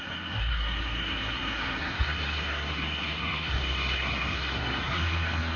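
Jet airliner's engines whining steadily as the Boeing 737 taxis, a high whine over a low rumble that swells and settles in steps.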